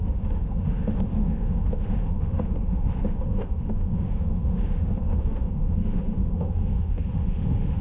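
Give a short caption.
Wind buffeting a bike-mounted action camera's microphone at racing speed on a cyclocross course, a steady low rumble with scattered knocks and rattles from the bike over rough dirt and grass.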